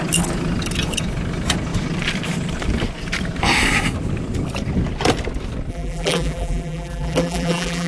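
Bow-mounted trolling motor being unlatched and lowered on its deck mount: about five sharp clunks and clicks spread over several seconds, with a brief rushing hiss about three and a half seconds in. Under it runs a steady low rumble.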